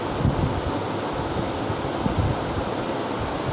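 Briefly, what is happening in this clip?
Chalk writing on a classroom blackboard over steady room noise.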